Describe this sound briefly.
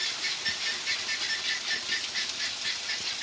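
Heavy rain pouring down steadily onto muddy, puddled ground and trees, a dense even hiss.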